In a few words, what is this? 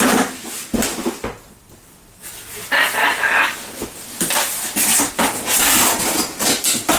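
packaging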